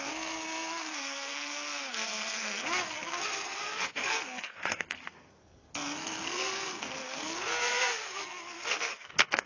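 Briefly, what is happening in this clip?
135 mm FPV racing quadcopter's brushless motors whining, heard through the onboard camera's microphone, the pitch rising and falling with the throttle. The sound drops out briefly a few times.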